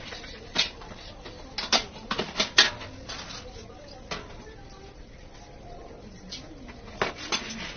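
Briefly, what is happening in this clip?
Steel frame bars and perforated mesh shelf panels of a metal shelving rack clinking and knocking against each other as they are handled and fitted together, in irregular sharp clicks and clanks.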